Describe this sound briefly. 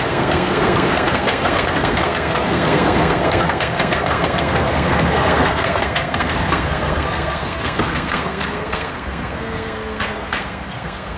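A steam locomotive hauling passenger coaches passes close by, with steam hiss strongest as the engine goes past.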